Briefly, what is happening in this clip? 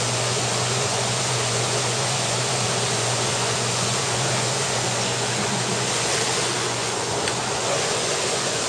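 Water pouring over a small weir into the pool below, a steady rush of white water.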